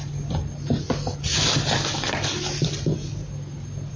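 Tarot cards handled and shuffled by hand on a cloth-covered table: soft taps and clicks, with one brief swish of cards about one and a half seconds in.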